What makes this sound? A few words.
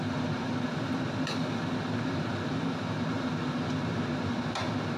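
spatula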